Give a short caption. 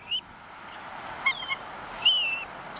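Bald eagle calls at the nest.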